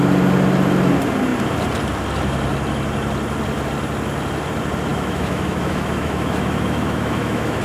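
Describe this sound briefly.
Steady road noise from inside a moving vehicle, with tyres and engine humming at speed.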